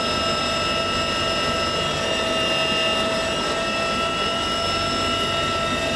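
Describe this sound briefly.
Steady engine and rotor noise inside the cabin of a heavy transport helicopter in flight, with several constant high whining tones over the drone.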